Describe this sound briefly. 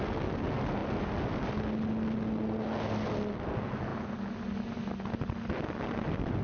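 Electric motors and propellers of a DJI F450 quadcopter humming steadily, heard from the aircraft itself, with heavy wind noise on the microphone.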